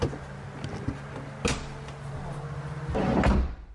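Sharp clicks and knocks as a van's door trim panel and the insulation behind it are handled and pushed into place, over a low steady hum, ending in a heavy thump about three and a half seconds in.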